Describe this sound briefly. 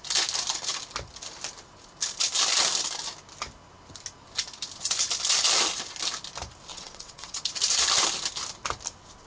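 2020 Bowman baseball cards and their foil pack wrappers being handled.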